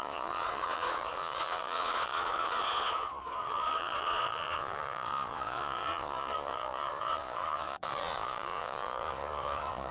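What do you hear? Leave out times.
A large flock of white laying hens clucking continuously, many birds at once.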